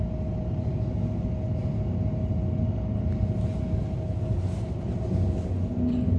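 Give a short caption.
Cabin noise inside an MTR Airport Express CAF electric train running along the line: a steady rumble of the wheels on the track with a constant high whine.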